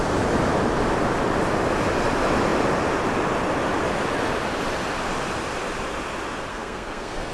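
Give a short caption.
Ocean surf breaking and washing up the beach: a steady rushing wash that swells and eases.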